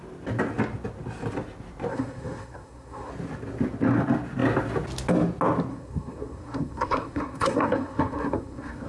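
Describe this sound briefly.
Clamps being fitted around the edge of a cello body and screwed tight to glue the top back onto the ribs: irregular clicks, knocks and small rattles of the clamp parts against the wooden instrument.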